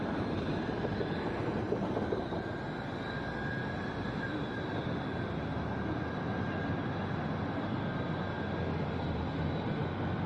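Low-floor city tram with a steady high whine over street traffic noise. A few knocks come in the first couple of seconds as an articulated bus passes.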